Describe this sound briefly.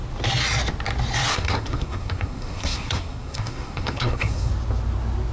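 Inspira sliding paper trimmer cutting a sheet of patterned paper.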